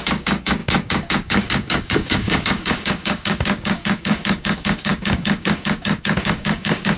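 Chinese 12 V diesel air heater's fuel dosing pump ticking steadily, about five clicks a second, as it runs to prime the fuel line with diesel.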